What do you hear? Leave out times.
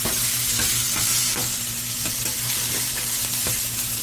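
Mixed vegetables sizzling in a stainless steel frying pan, with a slotted spatula stirring them and clicking and scraping against the pan.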